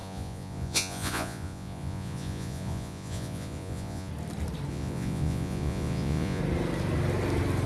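Clear plastic grafting bag crinkling as hands gather and tie it around the scion, with a sharp snap about half a second in. In the second half a low rumble swells and fades away.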